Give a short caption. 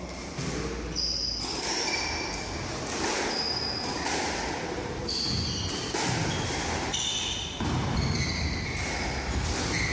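Squash rally.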